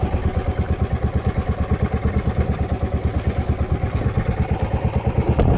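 Engine idling with a steady, even pulsing of about six beats a second, and a single sharp knock near the end.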